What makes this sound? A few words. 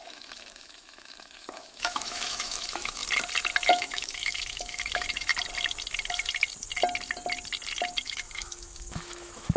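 sizzling food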